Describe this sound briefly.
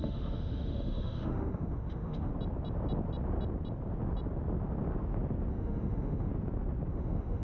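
Wind rushing over the microphone of a paraglider in flight.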